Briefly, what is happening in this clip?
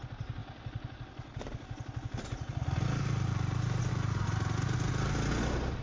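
Yamaha sport motorcycle's engine running with an even pulsing beat at low revs.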